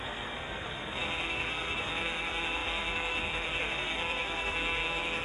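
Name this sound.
camera motor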